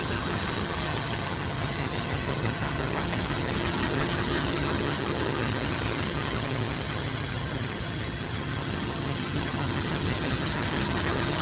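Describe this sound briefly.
Freight cars of a mixed manifest train (autoracks and boxcars) rolling past at speed: a steady noise of wheels on rail.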